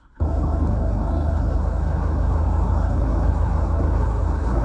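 Quad bike engine running steadily. It cuts in suddenly about half a second in and holds a constant pitch.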